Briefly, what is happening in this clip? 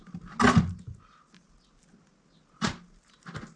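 Sparse, irregular soft squelches and taps of wet, paste-covered fingers pressing and smoothing white paste onto a plastic jug.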